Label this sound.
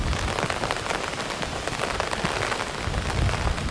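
rain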